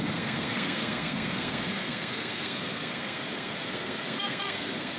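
Steady hiss of heavy rain on a wet city street, mixed with passing traffic. A vehicle horn beeps twice, briefly, about four and a half seconds in.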